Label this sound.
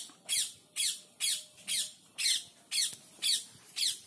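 bird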